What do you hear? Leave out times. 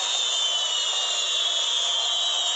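Fireworks hissing and whistling steadily, with several whistles slowly falling in pitch together and no bangs.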